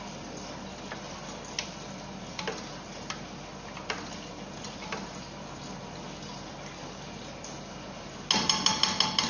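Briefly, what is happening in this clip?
Wooden spoon stirring tomato paste into a pot of simmering shrimp stew, with scattered light knocks against the aluminium pot over a steady low hiss.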